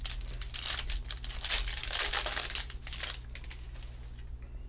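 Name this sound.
foil wrapper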